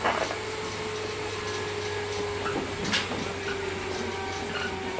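Inside a JR 115 series electric train at a station stop: a steady low hum with a faint steady whine, and a few scattered knocks and clunks.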